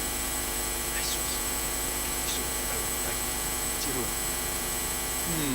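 Steady electrical mains hum, low in level. About five seconds in, a man's voice makes a faint short sound that falls in pitch.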